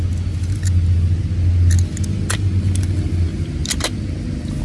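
Hard plastic toy pieces clicking and knocking together as a toy tiger is put together, with a close pair of sharp snaps about four seconds in, over a steady low hum.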